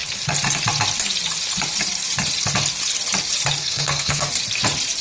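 Wire whisk clicking and scraping against the sides and bottom of a stainless steel saucepan as a red wine sauce is stirred, in irregular strokes several times a second. A steady sizzling hiss runs underneath.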